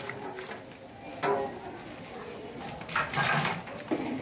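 Raw mutton pieces slide from a wicker basket into a large aluminium pot of masala, with the metal spatula knocking and scraping against the pot a few times, about one and a half seconds in and again past the three-second mark.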